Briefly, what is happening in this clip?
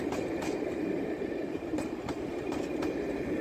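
Class 117 diesel multiple unit passing close by: the underfloor diesel engines and running gear grow louder, peak as the carriages go past and fade away, with many sharp clicks from the wheels on the track.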